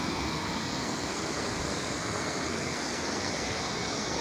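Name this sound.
weir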